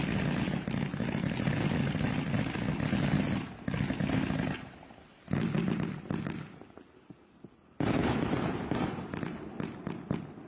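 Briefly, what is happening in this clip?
A 1000-shot firework cake firing shot after shot in quick, dense succession.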